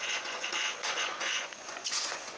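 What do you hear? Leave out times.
Handling noise of a plastic model plane and a polystyrene foam box insert: light taps and scuffs.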